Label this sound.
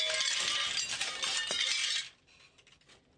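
glass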